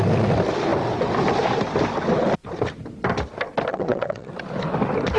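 Water sloshing and splashing as a person wades through shin-deep water. About two and a half seconds in it cuts off suddenly and gives way to quieter scattered clicks and scuffs.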